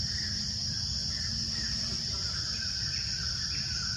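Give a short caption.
Natural outdoor ambience: a steady high-pitched insect drone with scattered short bird chirps throughout.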